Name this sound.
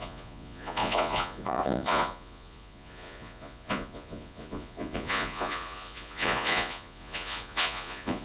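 clamps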